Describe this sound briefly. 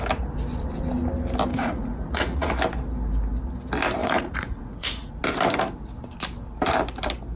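Plastic alcohol markers handled on a desk.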